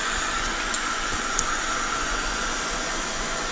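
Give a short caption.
A steady hiss of blowing air.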